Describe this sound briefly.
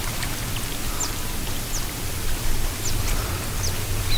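Outdoor ambience on a small boat: a steady low rumble of wind and water, with scattered short, high bird chirps.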